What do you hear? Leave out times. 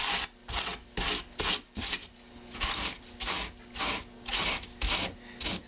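A small hand rasp scraping and shaving rigid extruded foam.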